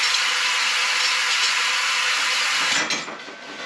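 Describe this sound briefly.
CNC plasma table's torch cutting 16-gauge steel sheet.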